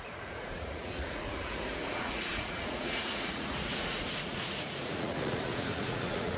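Jet engines of a twin-engine wide-body airliner on landing approach, gear down, passing low overhead: a steady roar that grows louder over the first few seconds, then holds.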